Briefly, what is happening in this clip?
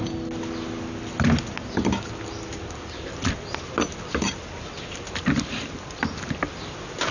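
Food-prep handling sounds.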